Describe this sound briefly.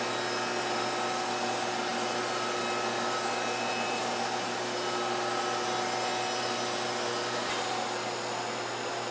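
Wood-Mizer LT50 band sawmill running steadily under load, its band blade cutting lengthwise through an oak log.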